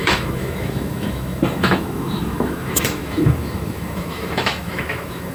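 A few light, irregular clicks and knocks over a faint steady background, the loudest about a third of half a second in.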